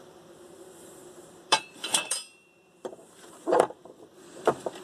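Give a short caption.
Steel wheel-hub parts clinking and knocking against a metal workbench as they are handled and set down.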